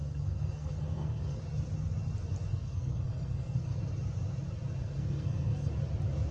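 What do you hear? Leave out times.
Steady low outdoor rumble.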